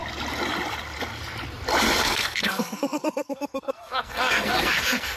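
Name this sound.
water splash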